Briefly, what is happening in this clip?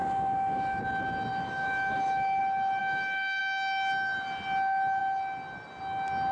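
Outdoor civil defense tornado siren sounding one long steady tone that swells and fades in loudness, sounding the tornado warning for the storm.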